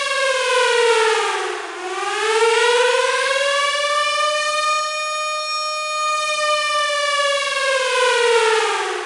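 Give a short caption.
Air-raid siren wailing.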